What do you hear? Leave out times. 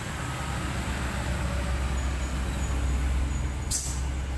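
Large diesel cargo truck's engine running steadily as it approaches and drives past.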